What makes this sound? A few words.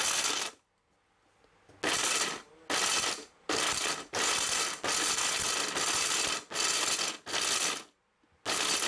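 blender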